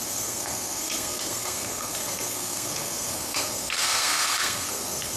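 A handheld cordless drill runs in one short burst of under a second, spinning a socket on a nut at the alternator's hub to take it off. A few light clicks of the socket and tool come before it.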